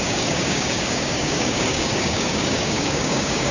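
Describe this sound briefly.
Waterfall and rocky mountain stream rushing over boulders: a steady, loud wash of water that does not change.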